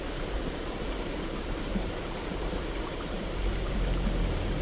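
Steady rushing of a small stream's flowing water.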